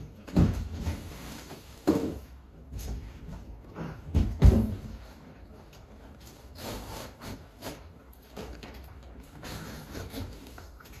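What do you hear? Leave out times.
Wooden furniture and packing being handled: irregular knocks and thumps with rubbing and rustling.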